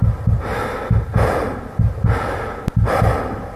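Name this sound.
breathing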